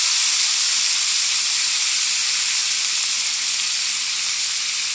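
Sliced bell peppers, onion and cilantro sizzling in hot oil in a frying pan, just added: a loud, steady hiss that eases slightly and then cuts off suddenly near the end.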